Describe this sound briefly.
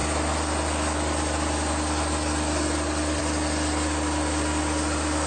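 Wood-Mizer LT40 Wide band sawmill running at full throttle while its band blade cuts through a white oak log.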